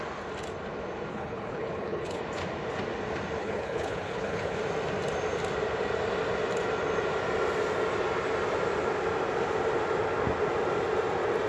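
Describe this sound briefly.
CFR Class 40 (060-EA) electric locomotive approaching slowly with a passenger train. Its running noise is a steady hum with a mid-pitched tone that grows louder as it nears.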